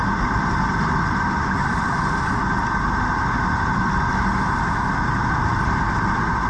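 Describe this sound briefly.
Steady mechanical drone heard underwater, continuous and unbroken, with a strong hum over a low rumble.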